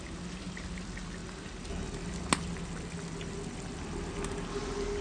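Cauliflower curry bubbling as it simmers in a metal wok, a soft steady bubbling with small pops, and one sharp click about two and a half seconds in.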